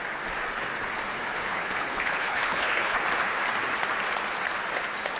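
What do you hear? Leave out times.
Audience applauding in a large concert hall, greeting a performer as she walks onto the stage.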